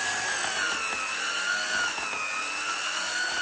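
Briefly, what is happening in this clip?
Electric facing tool of an HDPE pipe butt-fusion machine switched on and running, its rotating cutter planing the pipe ends.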